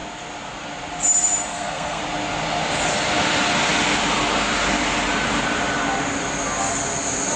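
WAP-7 electric locomotive 37461 and its LHB coaches passing along a station platform: the rumble of wheels and running gear swells as the locomotive draws level and goes by, over a steady hum from the locomotive. A thin high whine comes in near the end.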